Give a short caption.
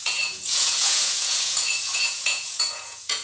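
Hot ghee tempering with cumin seeds and dried red chillies sizzling as it is poured from a small kadhai onto cooked dal.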